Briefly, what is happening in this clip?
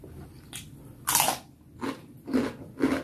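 Close-up mouth sounds of eating baso tahu (stuffed tofu and siomay dumplings in peanut sauce): a few wet bites and chews.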